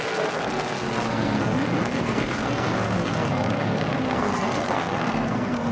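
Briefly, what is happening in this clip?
Time attack race cars' engines revving hard as several cars pass on the track one after another. The engine pitch climbs through the gears and drops away as each car passes or brakes, with several cars often heard at once.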